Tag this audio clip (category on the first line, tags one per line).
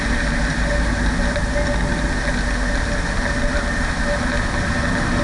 Soundscapes > Nature
data-to-sound
field-recording
weather-data